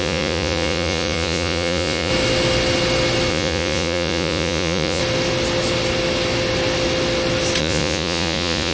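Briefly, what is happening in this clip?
Room air conditioner running with its compressor under pressure: a steady hum with several held tones under the fan's airy rush.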